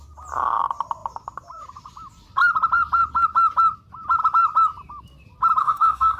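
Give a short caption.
Zebra dove (local perkutut) singing.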